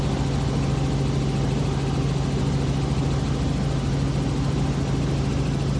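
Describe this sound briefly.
Helicopter in flight, heard from inside the cabin: a steady, unchanging engine and rotor drone with a strong low hum.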